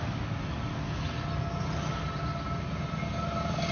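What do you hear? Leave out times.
A motorcycle passing on the road.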